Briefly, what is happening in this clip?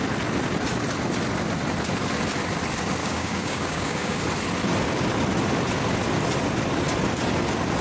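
Combine harvester running while cutting rice: a steady engine hum under a dense mechanical rattle from the cutting header and reel.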